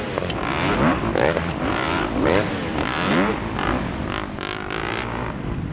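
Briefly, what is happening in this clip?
2016 Kawasaki KX250F dirt bike's single-cylinder four-stroke engine racing flat out, its pitch constantly rising and falling as it revs up, shifts and backs off through turns and jumps.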